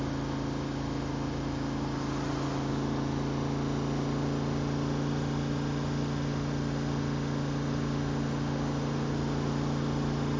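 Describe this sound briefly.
The VMS 427R crate V8 of a Backdraft RT3 roadster, running at a steady cruise on the road.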